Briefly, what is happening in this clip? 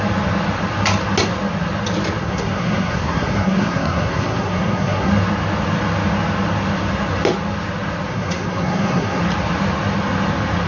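Kitchen range-hood extractor fan running with a steady low hum.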